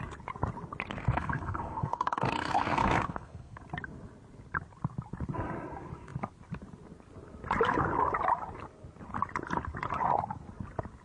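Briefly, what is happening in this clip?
Underwater sound close to a sperm whale: bubbling and gurgling with many irregular sharp clicks and knocks.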